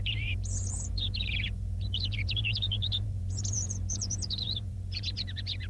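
Small birds chirping in quick runs of high twittering notes, over a steady low hum.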